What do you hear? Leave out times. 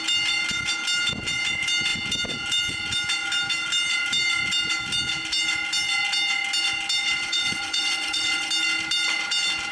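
Level crossing warning bells ringing in a fast, even run of strokes over a steady ringing tone while the lights flash and the barriers lower, warning of an approaching train.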